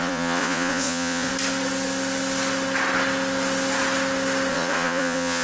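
Steady machinery hum made of several fixed low tones, from the equipment of a steel-beam load test rig. Two faint sharp clicks come about one and one and a half seconds in, and a few brief soft noisy swells follow later.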